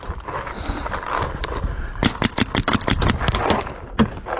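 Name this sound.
paintball marker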